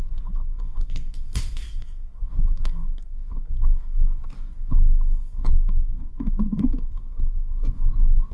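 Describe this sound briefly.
Crinkling, rustling and knocking of packaging being handled close to the microphone, as a box of trading cards is opened.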